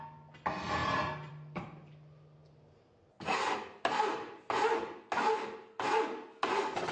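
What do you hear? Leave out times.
Treadle-driven wooden fret saw cutting brass plate.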